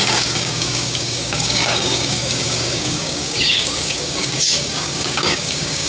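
Battered chicken pieces deep-frying in a pot of hot oil, a steady sizzle, with a slotted spoon knocking and scraping against the pot several times as the pieces are turned.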